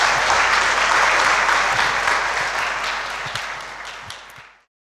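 Audience applauding with steady clapping, which fades out and stops near the end.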